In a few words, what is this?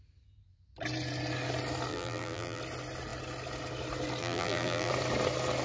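livewell pump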